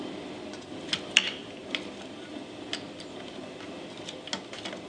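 Light clicks and taps from handling a bandsaw's plastic speed switch and its wiring in the red plastic handle housing, the sharpest click about one and a half seconds in, over a steady low hum.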